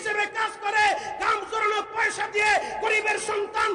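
A man preaching in a loud, shouting voice through a public-address system, with quick syllables and falling pitch at the ends of phrases.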